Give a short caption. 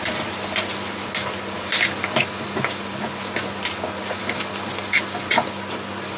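A spoon putting thick tomato sauce into a glass jar of peppers: faint, irregular light clicks of the spoon against the glass mixed with soft wet plops of sauce.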